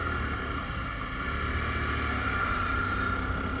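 Motorcycle engine running at a steady cruising speed while riding, with wind noise on the camera's microphone.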